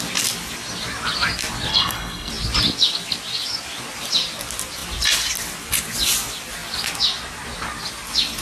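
Small fire of dry leaves crackling, with scattered sharp pops and one loud pop about five seconds in. Birds chirp now and then.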